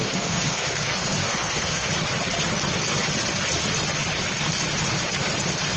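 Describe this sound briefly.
Heavy rain pouring steadily onto a waterlogged road and puddles, an even hiss of falling water.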